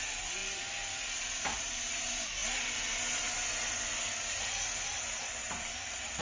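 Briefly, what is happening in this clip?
Toy RC combat aircraft running: a steady high hiss with a wavering hum beneath it, broken by scattered short clicks.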